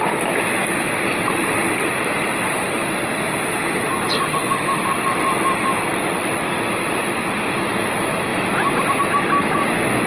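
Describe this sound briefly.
Steady rushing outdoor background noise.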